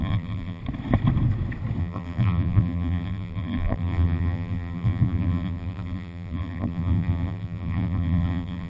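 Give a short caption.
Tandem kayak paddling.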